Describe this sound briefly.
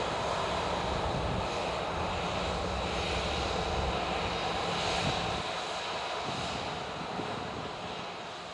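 Boeing 737-800's CFM56-7B turbofan engines running at taxi power as the airliner rolls slowly along the runway: a steady jet rush with a thin high whine.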